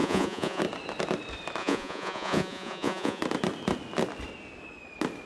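Aerial firework shells bursting in quick succession, a dense barrage of sharp bangs, with a thin high whistle sliding slowly down in pitch beneath them. The bangs thin out briefly about five seconds in, then come thick again.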